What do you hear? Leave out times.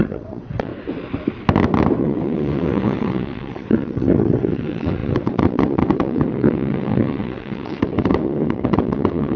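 Fireworks bursting.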